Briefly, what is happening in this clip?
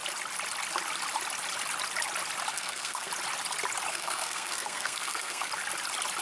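Running water rushing steadily, as from a stream or falls.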